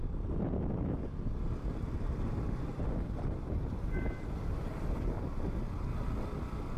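Wind buffeting the microphone over a low, steady vehicle rumble, with a short high beep about four seconds in.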